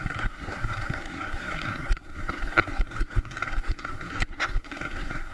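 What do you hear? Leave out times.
Suzuki DR200's single-cylinder four-stroke engine running and revving up and down as the bike climbs a rocky trail.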